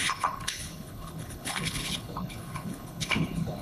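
Metal clicks and scraping from the rotor and spring-loaded vanes of a WK-180 rotary vane vacuum pump as they are pressed by hand into the pump cylinder. There are a few sharp clicks at irregular intervals.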